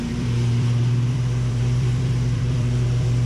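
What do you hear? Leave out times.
Riding lawn mower's engine running steadily while mowing, a continuous low hum whose upper tones fade and return a few times as the mower moves across the lawn.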